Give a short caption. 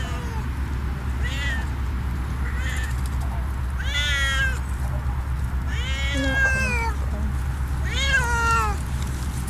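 Siamese cat meowing repeatedly, about six meows.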